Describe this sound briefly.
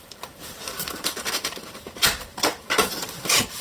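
Cardboard and paper packaging handled by hand: a small cardboard box slid out of a shipping carton and moulded paper-pulp packing pulled out, with irregular rustling, scraping and several sharper knocks.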